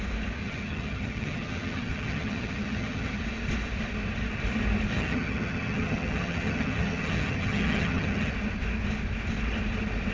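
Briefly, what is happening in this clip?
Motorbike riding along a road: a steady engine hum with road noise and a constant low rumble of wind buffeting the microphone.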